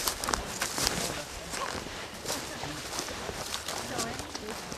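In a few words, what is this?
footsteps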